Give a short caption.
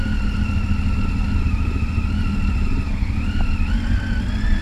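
Adventure motorcycle riding along a dirt track: a steady low engine-and-wind rumble, with a thin high whine that wavers up and down in pitch.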